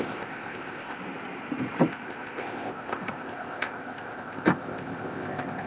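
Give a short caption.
Car driving slowly, heard from inside the cabin as a steady running noise. Scattered light ticks run through it.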